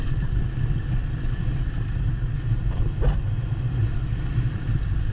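Dual-sport motorcycle running on a trail, its engine mixed with heavy wind rumble on the camera microphone, cutting off abruptly near the end.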